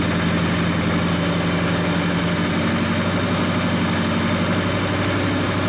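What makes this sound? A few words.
car engine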